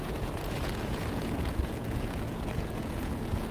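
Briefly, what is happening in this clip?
Wind buffeting the microphone: a steady, dense low rumble with a rough hiss over it.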